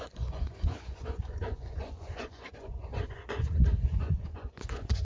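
Dog panting hard while tugging on a deflated soccer ball, with scattered knocks and rustles from the play.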